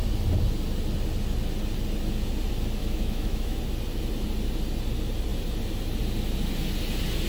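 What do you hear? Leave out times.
Belanger Saber SL1 touchless car wash's on-board air-blade dryer blowing over the car, heard from inside the car as a steady low rumble with a few dull thumps.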